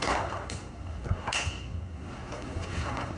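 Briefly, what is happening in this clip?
Handling noises of a bag being searched and a small cardboard pregnancy-test box being taken out.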